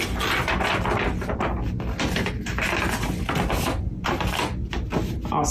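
A sheet of paper being handled and folded on a tabletop: irregular crinkles, rustles and light taps.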